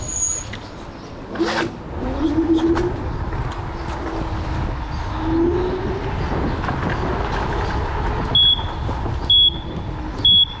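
Segway GT2 electric scooter on the move: a steady low wind rumble on the microphone with a faint motor whine that rises and falls in pitch. Near the end come three short high beeps about a second apart.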